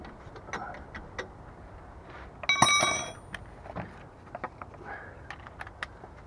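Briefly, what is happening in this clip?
Metal hand tools clicking and clinking while working on the underside of a car.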